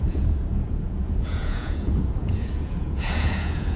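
A person breathing heavily through the mouth, two long breaths about a second apart, over the steady low rumble of a car cabin on the road.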